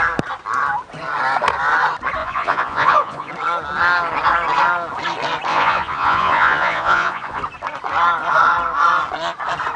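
A flock of white domestic geese honking continuously at feeding time, many calls overlapping as they crowd around the feed tub.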